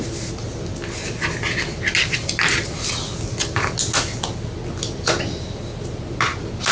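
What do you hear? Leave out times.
Playing cards being handled on a tabletop: scattered faint clicks, taps and short swishes as cards are gathered, shuffled and laid down.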